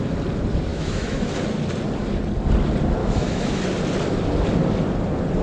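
Steady rushing of river water spilling over a steel weir gate, with wind buffeting the microphone.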